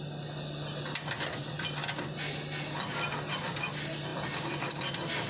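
Chipping hammer tapping and scraping slag off a weld on a steel plate, in scattered light clicks, over a loud, steady hum and hiss of shop noise.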